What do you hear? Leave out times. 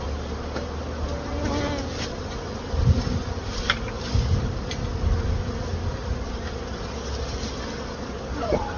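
Honeybees buzzing steadily from a swarm caught in a trap box as it is opened.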